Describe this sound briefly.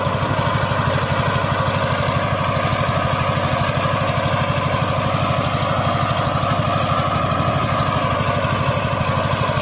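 Two-wheel power tiller's single-cylinder diesel engine running steadily while the machine is bogged in deep mud.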